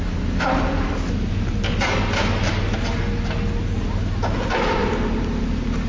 Dresden; Abriss Centrum-Warenhaus
07. März 2007, Prager Strasse
Deutschland, European Union